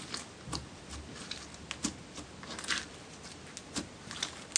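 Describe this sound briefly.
Several yellow slimes, one of them clear with glitter, being kneaded, stretched and folded together by hand, making irregular sticky clicks, pops and crackles.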